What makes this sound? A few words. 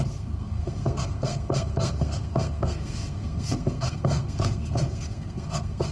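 pencil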